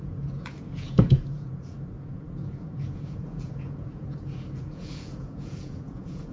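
Hands hot-gluing a wooden craft stick onto a wooden board: two quick sharp knocks close together about a second in, then faint brushing and rubbing as fingers press the stick down onto the wood. A low steady hum runs underneath.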